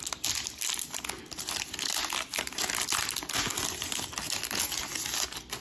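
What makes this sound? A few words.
plastic wrapper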